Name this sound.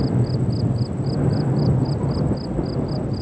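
insects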